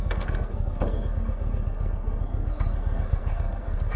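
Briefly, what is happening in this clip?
Indian Challenger's 1768 cc liquid-cooled V-twin idling at a standstill, a steady low-pitched pulsing idle that is not that loud.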